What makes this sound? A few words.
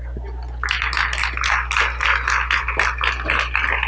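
applause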